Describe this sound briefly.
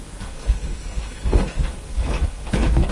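A chihuahua puppy batting and pouncing on a rubber balloon: a series of irregular dull thumps and bumps, a few close together, some of them loud.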